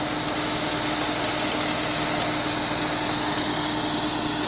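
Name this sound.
truck engine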